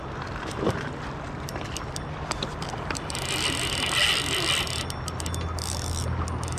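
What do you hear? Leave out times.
Okuma Ceymar spinning reel working under the load of a hooked steelhead: repeated bursts of mechanical clicking and buzzing from its gears and drag, over a steady low rumble.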